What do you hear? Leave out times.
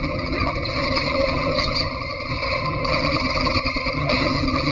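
Loud, dense action-film sound mix: continuous rumbling noise with layered effects, steady throughout.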